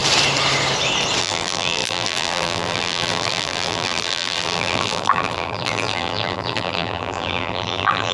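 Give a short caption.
Wild turkey sounds.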